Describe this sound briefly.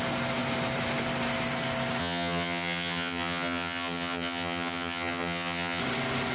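Mitsubishi S12H V12 diesel engine of a 1000 kW generator set running steadily: a constant, loud mechanical drone with a deep, even hum.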